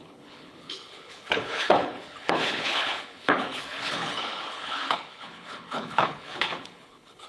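A wooden chair-seat blank set down, slid and knocked against a plywood table-saw sled and its pins: a string of sharp wooden knocks with scraping between them.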